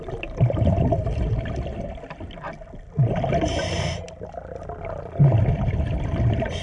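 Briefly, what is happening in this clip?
Diver breathing underwater through a regulator.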